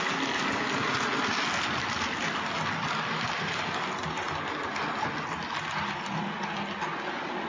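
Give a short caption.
OO-gauge model train, a Bachmann Class 24 diesel locomotive hauling Hornby Mk1 coaches, running along the track.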